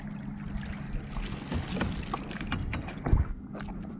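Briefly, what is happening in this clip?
A landing net with a catch being hauled out of the water and over the side of a small boat: scattered knocks, clicks and scrapes against the hull.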